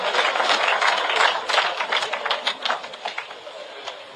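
Audience applauding: dense clapping that thins into a few scattered claps and fades away over the second half.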